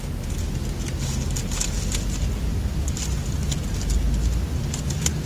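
Low steady hum of a car cabin with scattered faint clicks and ticks.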